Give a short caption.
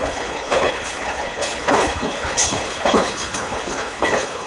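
KiHa 100 diesel railcar running at speed, heard from inside the cab: a steady rumble with frequent sharp clicks and knocks from the wheels on the track.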